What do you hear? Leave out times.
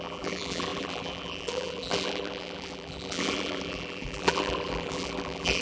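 Badminton doubles rally.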